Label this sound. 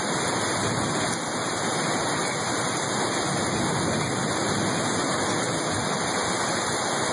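rain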